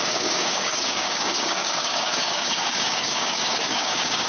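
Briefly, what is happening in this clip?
Motorized boosters of a Hot Wheels Mega Loop Mayhem track set running, a steady whirring noise with fast fine ticking.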